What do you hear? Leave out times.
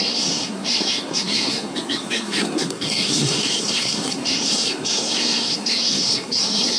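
Swiftlets twittering: a dense, unbroken stream of high chirps around a swiftlet nest house, over a steady low background hiss.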